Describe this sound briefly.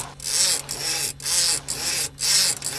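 Electric aircraft fuel pump humming steadily while fuel streams from a disconnected feed line into a plastic bin, a sign that fuel is reaching the distribution manifold.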